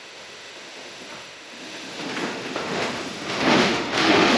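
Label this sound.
packaging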